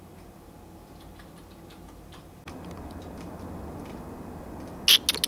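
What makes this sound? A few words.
clicks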